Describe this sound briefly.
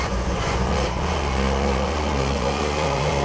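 Onboard sound of a BAC Mono's four-cylinder engine running on track at a fairly steady engine speed.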